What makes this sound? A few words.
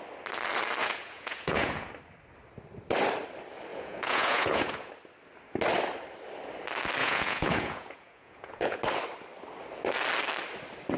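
fireworks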